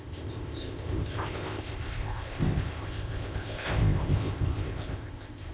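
A motor vehicle's engine passing by, a low rumble that grows louder to a peak about three and a half seconds in and then fades.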